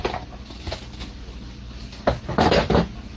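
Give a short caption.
Black plastic ground-beef tray knocked and shaken against a slow cooker, emptying raw ground beef into the pot.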